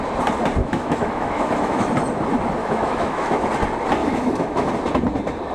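Rumble and clatter of a passenger train passing close by on the next track, heard at the window of a moving train, with rapid wheel clicks over the rail joints.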